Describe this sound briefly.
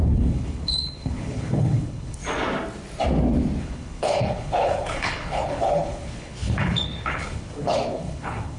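A series of dull thumps and knocks.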